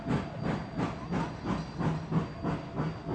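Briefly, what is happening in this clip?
Rio Grande Southern #20, a narrow-gauge 4-6-0 steam locomotive, working under steam with a steady, even beat of exhaust chuffs and hissing steam.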